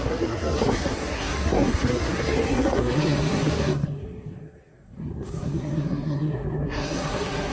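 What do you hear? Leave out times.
Steady low rumble of city traffic.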